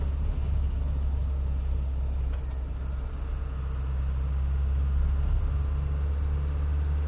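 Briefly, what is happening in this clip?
Engine and road noise of a moving car, heard from inside the cabin.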